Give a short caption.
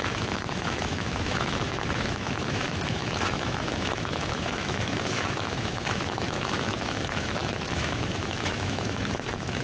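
Steady rain falling on an open umbrella overhead, many separate drops ticking on the fabric over an even hiss of rain on water and ground around.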